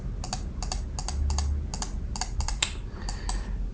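Irregular clicks and taps from a computer keyboard and mouse, a dozen or so, with one sharper click about three quarters of the way through.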